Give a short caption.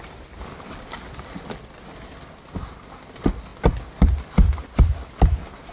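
Small spade scraping and chopping into soil.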